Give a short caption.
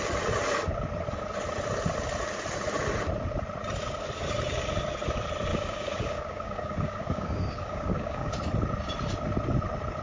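Electric wood lathe running with a steady hum while a hand-held turning chisel scrapes and cuts a spinning wooden bowl. The cutting noise comes in stretches with several short breaks where the tool eases off.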